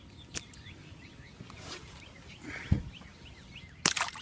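A released bream splashes into the water near the end, after a few light knocks of handling on the wooden dock and a low thump about two and a half seconds in. Faint bird chirps in the background.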